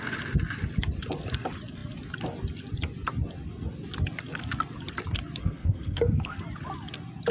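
Water lapping against a small outrigger canoe's hull, with scattered light knocks and ticks as the boat rocks and fishing gear is handled.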